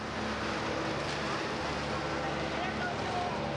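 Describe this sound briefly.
Motorboat engine running at a steady speed, over a constant rush of water and wind noise.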